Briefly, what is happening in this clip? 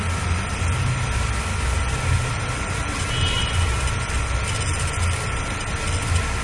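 Steady low background rumble with a faint constant high tone running through it.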